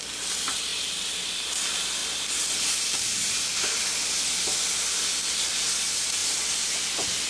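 Thick-cut pork chops sizzling in oil on a Blackstone flat-top griddle at medium heat as they are flipped, a steady hiss that grows louder about two and a half seconds in, with a few faint clicks.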